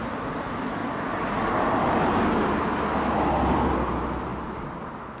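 A road vehicle passing by: its tyre and engine noise swells about two to four seconds in, then fades away.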